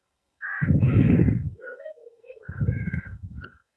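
Loud, harsh animal calls: two long calls about two seconds apart, the first the loudest, joined by a wavering tone.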